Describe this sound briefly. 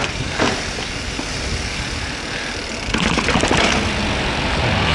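Giant Reign mountain bike rolling over pavement, with sharp rattles and knocks from the bike over bumps.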